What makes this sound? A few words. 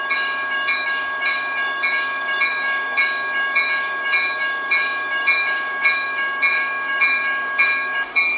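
crossing bell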